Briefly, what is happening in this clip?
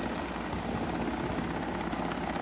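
Steady rush of fast-flowing muddy floodwater.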